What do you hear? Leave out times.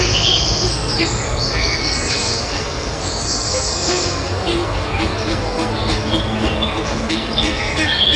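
Small songbirds singing in chorus: many overlapping high, fast trills and chirps, with a low hooting note repeated steadily underneath and a low background rumble.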